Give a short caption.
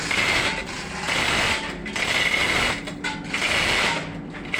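Manual chain hoist being hauled hand over hand to lift an engine block.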